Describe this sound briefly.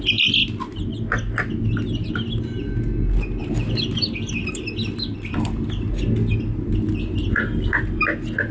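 A flock of birds chirping and calling, many short chirps overlapping throughout, over a low steady hum.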